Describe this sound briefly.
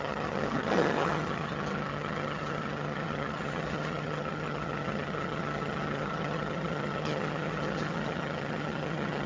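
Off-road 4x4 engines running at low, crawling revs over rocks.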